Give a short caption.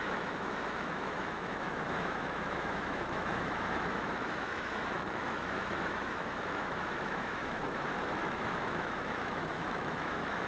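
Steady rush of airflow over the microphone of a wing-mounted keychain camera on an RC glider in flight, even and unbroken, with a faint high steady whine.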